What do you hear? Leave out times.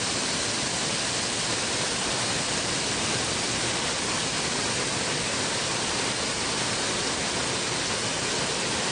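Torrential downpour.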